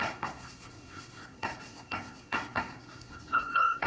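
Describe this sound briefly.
Chalk writing on a chalkboard: a quick run of sharp taps and short scraping strokes.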